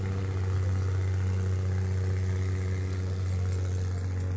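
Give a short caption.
Diesel locomotive engine running steadily close by: a loud, deep, even hum with a row of overtones.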